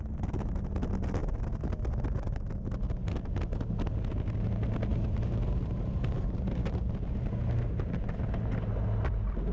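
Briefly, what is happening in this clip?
Caterham Seven race car's four-cylinder engine running hard on track, heard from the open cockpit, its note rising and falling. Wind buffets the microphone throughout.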